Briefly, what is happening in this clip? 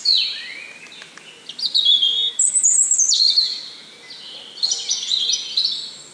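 Birdsong: a songbird singing in about four short phrases of quick, high chirps and whistles, with short pauses between them.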